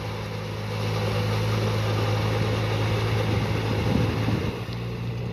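Yanmar 494 tractor's diesel engine running steadily, with a constant low note, as it pulls a rotary tiller through flooded paddy mud on steel cage wheels. It grows a little louder about half a second in.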